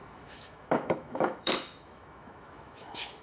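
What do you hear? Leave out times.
Parts being set down and handled on a bare motorcycle frame.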